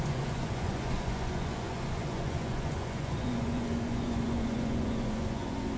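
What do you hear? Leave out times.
Scania N230UD double-decker bus heard from inside the passenger saloon while driving: a five-cylinder diesel engine with a ZF Ecomat 5-speed automatic gearbox.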